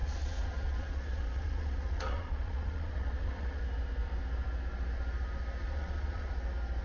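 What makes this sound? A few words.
compressed air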